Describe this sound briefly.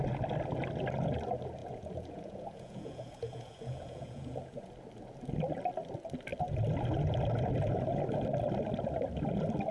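A scuba diver breathing through a regulator underwater.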